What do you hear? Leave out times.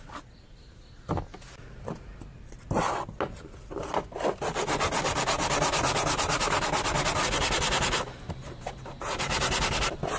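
Coconut shell being sanded by hand on sandpaper.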